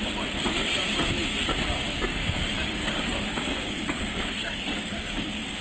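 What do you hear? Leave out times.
Steam locomotive letting off steam.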